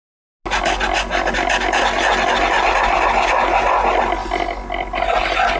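White marker scratching and rubbing across paper in quick, uneven strokes. It starts abruptly about half a second in, out of total silence.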